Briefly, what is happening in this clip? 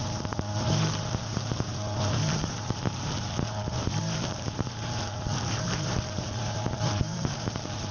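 Mitsubishi petrol brush cutter running at full throttle with nylon trimmer line, a steady high buzz.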